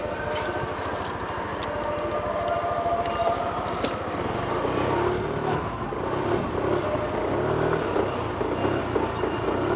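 Motorcycle engine running at low speed, its revs rising and falling in the second half.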